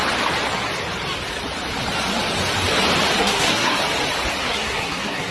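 Sea waves breaking and washing up a pebble beach: a steady rush of surf that swells again about halfway through.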